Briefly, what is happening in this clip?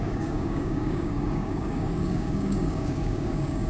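SEPTA Market-Frankford Line M-4 elevated train running, heard from inside the car: a steady rumble of wheels on the rails with a steady hum of tones over it.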